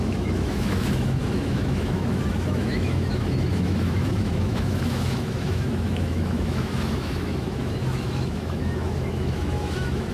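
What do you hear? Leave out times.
Boat engine idling with a steady low hum, mixed with water lapping and wind on the microphone.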